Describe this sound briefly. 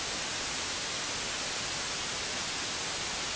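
Waterfall: a loud, steady hiss of falling water that stays even throughout, brightest in the high treble.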